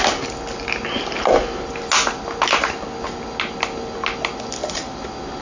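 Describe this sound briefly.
Eating sounds: chewing, with scattered sharp clicks and scrapes of plastic forks in foil takeout containers, over a faint steady hum.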